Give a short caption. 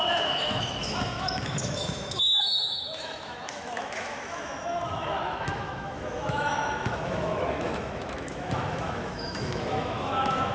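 Indoor basketball game in a large, echoing gym: a basketball bouncing on the wooden court and players calling out to each other throughout.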